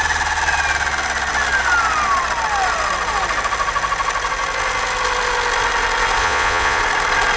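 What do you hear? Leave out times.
Onboard sound of a T-Rex 600 radio-controlled helicopter's motor and rotor head, running at a steady high whine with the model resting on the ground.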